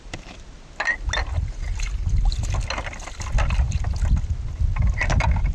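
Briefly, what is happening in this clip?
Hand-washing dishes in a plastic basin: water sloshing and splashing in bursts, with a few sharp knocks of a glass and plastic tray, over a steady low rumble.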